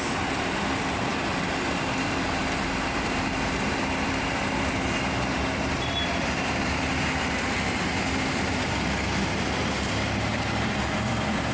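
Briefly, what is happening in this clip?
Komatsu hydraulic excavator's diesel engine running as the machine works, its note changing with load.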